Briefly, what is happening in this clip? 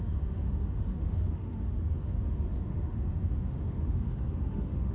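Steady low rumble of a car being driven: road and engine noise.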